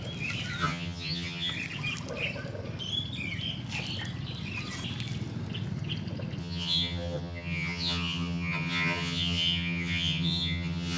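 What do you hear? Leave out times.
Many small birds chirping and calling all the while in the surrounding forest, with a few light clicks and taps now and then.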